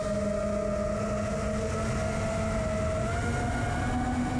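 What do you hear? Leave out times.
FPV racing drone's electric motors whining.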